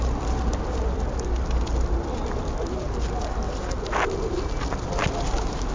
Tallinn, Baltijaam pigeons feeding - Tallinn, Baltijaam pigeons feeding (recorded w/ kessu karu)
hidden sounds, pigeon footfalls and cooing while feeding on potato pirukas at Tallinn's main train station.
Tallinn, Estonia